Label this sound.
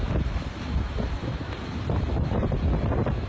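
wind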